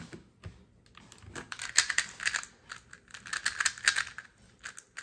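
MGC Elite 2x2 speed cube being turned at speed during a solve: a fast run of plastic clicking and clacking that starts a little over a second in and lasts about three seconds.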